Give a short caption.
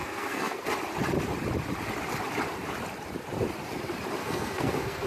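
Choppy, wind-driven lake waves washing and splashing against concrete steps and shoreline rocks, with wind buffeting the microphone.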